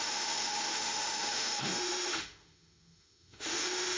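Electric hand drill running a long 5/32-inch bit through drill guides in a VW engine case, drilling a pilot hole in the aluminium back plate in line with the crankshaft. It runs steadily, stops a little past halfway for about a second, then starts again.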